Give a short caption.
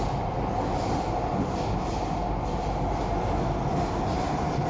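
Kawasaki–CRRC Sifang C151A metro train running at speed, heard from inside the carriage.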